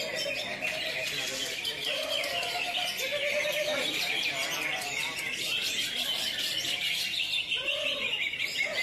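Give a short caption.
Many caged greater green leafbirds (cucak hijau) singing at once: a dense, unbroken chorus of high, rapid chirps and trills, with people's voices murmuring underneath.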